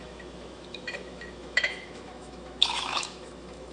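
Dill pickle juice poured from a glass jar into a steel jigger and tipped into a metal cocktail shaker: faint trickling and dripping with a few light ticks, then a brief louder splash about three seconds in.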